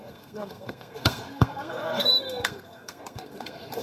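A volleyball being struck in a spike and hitting the dirt court: a couple of sharp smacks a little over a second in, followed by short shouts from players and onlookers.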